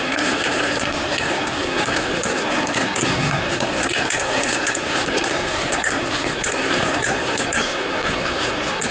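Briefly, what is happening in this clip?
Potato-and-sago dough being kneaded by hand in a stainless steel plate: many irregular light clicks and taps of the hand and dough against the metal.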